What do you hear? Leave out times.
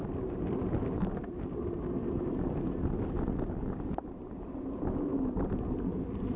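Mountain bike riding along gravel and paved paths.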